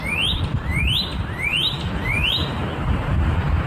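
A northern cardinal singing a phrase of four rising whistled notes, evenly spaced about two-thirds of a second apart, ending a little past halfway, over a low rumble.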